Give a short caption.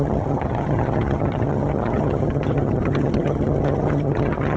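Wind buffeting the microphone of a phone held out on a moving car: a loud, steady, deep rush with frequent small pops and crackles.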